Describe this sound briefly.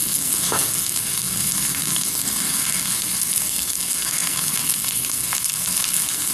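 Ahi tuna steak searing in grapeseed oil in a hot stainless steel pan: a faint, steady sizzle with a few small crackles.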